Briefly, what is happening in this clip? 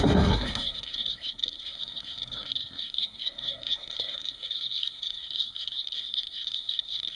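Steady high-pitched chorus of calling frogs.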